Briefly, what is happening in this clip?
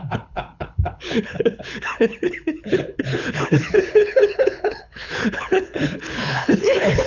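People laughing hard.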